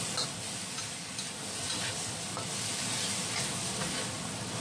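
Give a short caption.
Squid stir-frying in a wok: a steady sizzle, with a metal spatula repeatedly clanking and scraping against the pan as the food is tossed.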